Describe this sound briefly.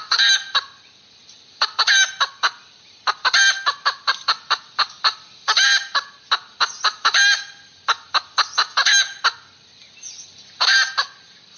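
Hen cackling.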